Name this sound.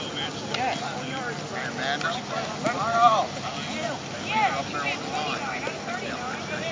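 children's voices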